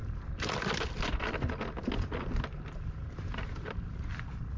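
Fishing gear being handled: a rapid run of clicks and rustles from about half a second to nearly three seconds in, then a few scattered clicks, over a low steady rumble.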